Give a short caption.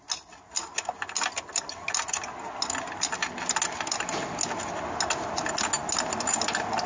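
Spanner on the linkage nut of a C4 automatic transmission's selector shaft, making quick irregular metallic clicks and taps as the nut is undone.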